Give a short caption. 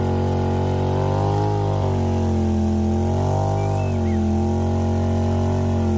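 Off-road vehicle's engine running steadily, its revs rising and falling slightly.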